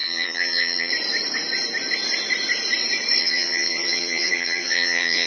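Crickets chirping in a steady, rapid pulsing rhythm, faint, fading in just after the start.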